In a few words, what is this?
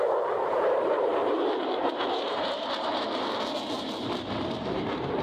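jet aircraft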